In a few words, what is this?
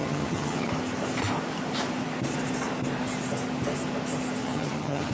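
marker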